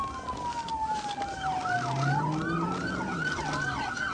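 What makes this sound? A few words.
police siren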